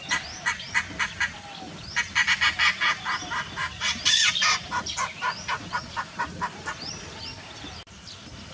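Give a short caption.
Indian roller calling.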